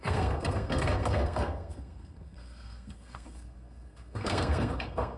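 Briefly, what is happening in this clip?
LG dryer cabinet panels being handled and pulled off during disassembly.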